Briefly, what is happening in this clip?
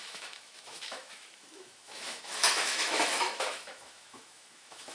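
Small cosmetic products and packaging handled while rummaging in a beauty box: a string of light clicks and knocks.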